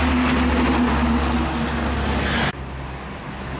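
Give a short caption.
Heavy diesel trucks driving past close by on a highway: engines running, with tyre and road noise.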